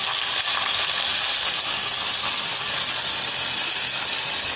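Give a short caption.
Chicken liver deep-frying in hot oil.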